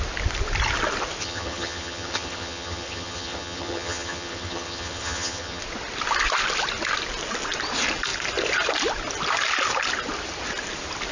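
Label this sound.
deer wading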